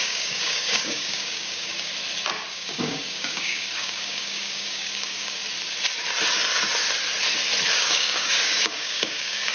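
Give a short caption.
Chicken thigh pieces and sliced onions sizzling in a stainless-steel Saladmaster pan, frying in the chicken's own fat with no oil, while a spatula stirs and scrapes against the pan.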